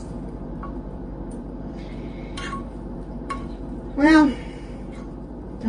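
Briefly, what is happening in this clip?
Metal fork and knife clinking against a glass baking dish while a piece of cheesecake brownie is cut and lifted out: a few sharp, scattered clinks.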